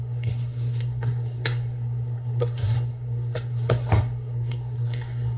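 Cardstock pieces being handled and pressed down by hand: scattered light taps and paper rustles over a steady low hum, with the sharpest taps about four seconds in.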